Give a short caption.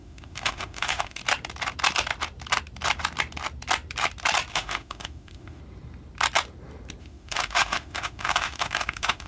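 A plastic 2x2 puzzle cube being turned quickly by hand during a solve.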